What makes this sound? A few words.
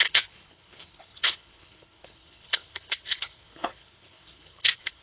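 clicks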